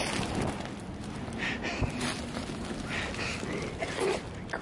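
Footsteps through dry fallen leaves on the forest floor: irregular rustling with a few sharp clicks.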